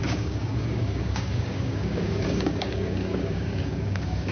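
Steady low engine hum from road traffic, with a few short clicks and rustles of plastic sprayer parts and their bag being handled.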